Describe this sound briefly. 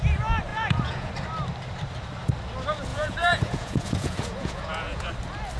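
Indistinct shouts and calls of players and spectators across a soccer field, with a few sharp knocks.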